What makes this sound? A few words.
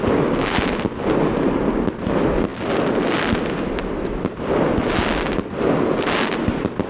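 firework cake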